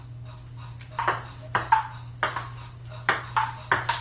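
Table tennis rally: a celluloid ping pong ball clicking sharply as it is struck back and forth off the paddles and bounces on the table, about two to three hits a second, starting about a second in.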